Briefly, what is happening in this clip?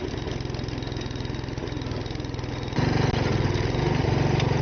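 Grillo walk-behind tiller's 9 hp petrol engine running steadily under throttle.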